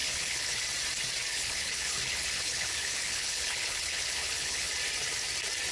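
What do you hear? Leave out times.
Breaded chicken pieces frying in hot oil in a cast iron skillet: a steady sizzle with a few faint crackles and clicks.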